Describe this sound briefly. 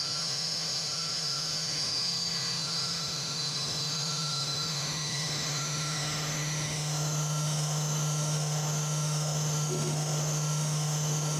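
Vertical CNC glass machining centre running: spindle whine and steady motor hum with the hiss of water coolant as it machines glass.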